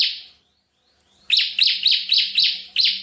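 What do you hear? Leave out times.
Ciblek (bar-winged prinia) singing in rapid-fire 'tembakan' bursts.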